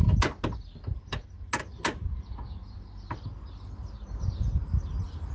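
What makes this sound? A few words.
wrench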